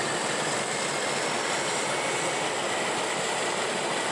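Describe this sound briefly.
A train running on its track, a steady noise that does not let up.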